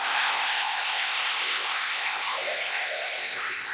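A large audience applauding and cheering, a dense wash of clapping with shouting voices in it that slowly eases off toward the end.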